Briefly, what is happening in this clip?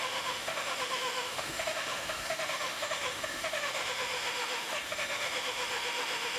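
Mazda FC RX-7's bridgeported 13B rotary engine in a long start attempt on the starter.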